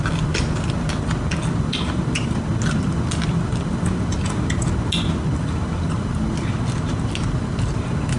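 Biting and chewing kernels off a cooked corn cob: faint, irregular crisp clicks, two louder snaps about two seconds in and again about five seconds in.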